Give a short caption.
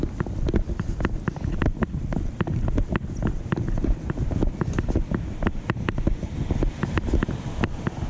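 Low rumble of wind and rubbing on a GoPro microphone clipped to a backpack chest strap, with many short knocks as the camera jolts at each walking step.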